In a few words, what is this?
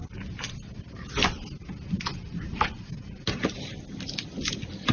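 slime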